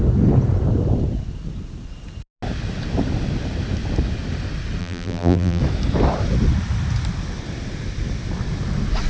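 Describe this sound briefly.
Wind buffeting an open-air camera microphone: a steady low rumbling noise.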